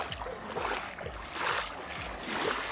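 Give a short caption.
Small sea waves lapping and washing onto a sandy shore, swelling and easing in turn.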